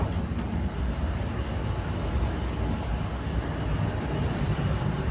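Steady noise of a data centre's server fans and cooling units running, with two light clicks just after the start as the glass door is pushed.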